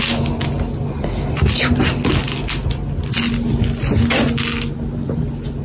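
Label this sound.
pet footsteps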